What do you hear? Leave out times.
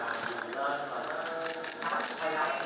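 Several people talking at once in low, indistinct overlapping conversation.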